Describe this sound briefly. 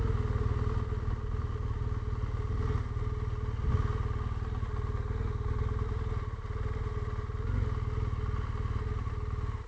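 BMW motorcycle engine running at low speed as the bike rolls slowly, a steady low drone with a hum.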